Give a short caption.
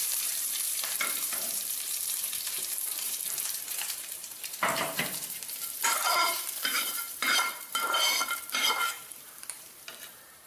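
A spatula stirring a tempering of cumin seeds, cashews, green chillies and curry leaves sizzling in a frying pan.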